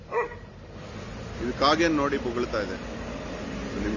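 A dog vocalizing briefly alongside a man's speech, over a low steady background hum.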